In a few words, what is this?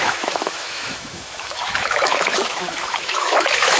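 kayak paddling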